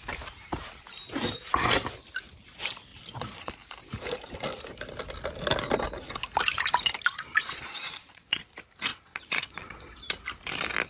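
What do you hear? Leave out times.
Water splashing and pouring in irregular bursts.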